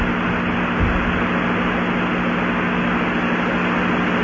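Steady hiss with a low electrical hum from an open broadcast audio line, with no speech over it.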